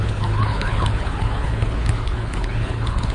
Walking the primary school playground, Traffic sound